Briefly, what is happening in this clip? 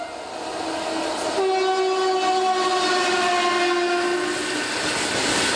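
Locomotive horn of a passing freight train: two long blasts.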